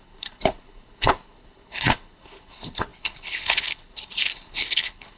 small paper notes
me tossing around and running my fingers through a stack of sticky notes. recorded at my desk.